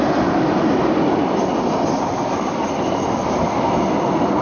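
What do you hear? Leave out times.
Greater Anglia Class 90-hauled train of Mark 3 coaches passing along the platform, a steady loud rumble and clatter of steel wheels on the rails.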